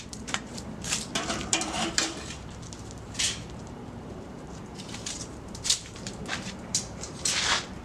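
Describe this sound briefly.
Metal tongs clinking and scraping on a charcoal kettle grill's cooking grate, in scattered knocks and clanks.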